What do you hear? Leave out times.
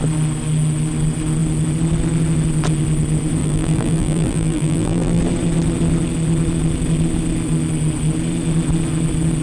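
Quadcopter's electric motors and propellers buzzing at a fairly steady pitch.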